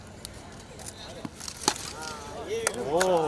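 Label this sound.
cricket bat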